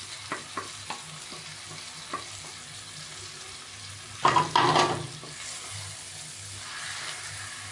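Chicken, tomatoes and onions frying in oil in a non-stick pan, sizzling steadily as spices are added. A wooden spoon taps against the pan several times, then a louder stretch of stirring comes about four and a half seconds in.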